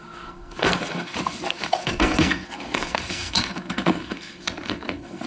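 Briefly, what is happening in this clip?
Product packaging being handled and opened: plastic wrap crinkling.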